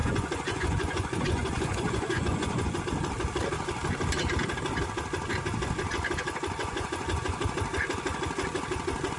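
Single-cylinder diesel engine of a Kubota NC-series two-wheel walking tractor idling steadily.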